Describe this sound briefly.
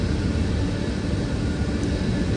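Tank cars and boxcars of a CSX manifest freight train rolling past, their wheels on the rails making a steady low rumble.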